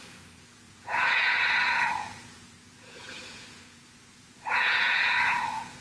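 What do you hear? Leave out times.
A woman's slow, audible breathing.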